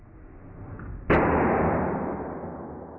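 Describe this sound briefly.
A bare 30-gauge iron wire explodes as a 100 µF capacitor charged to 3 kV discharges through it.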